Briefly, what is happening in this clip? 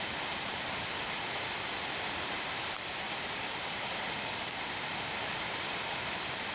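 Floodwater in a swollen creek rushing and churning through whitewater rapids: a loud, steady, even rush of water.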